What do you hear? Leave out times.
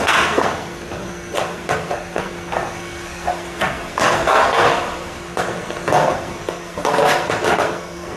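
Tin snips working the edge of a COLORBOND steel fascia: a run of short, irregular metallic crunches and clicks from cutting and handling the sheet, over a faint steady hum.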